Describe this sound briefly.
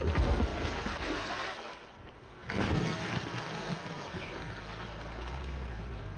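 Water splashing and churning as Nile crocodiles thrash and fight in the shallows. It comes in two surges.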